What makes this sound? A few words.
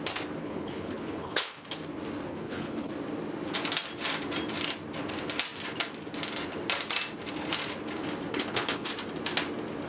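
metal hooks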